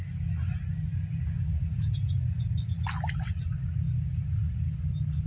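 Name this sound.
water plops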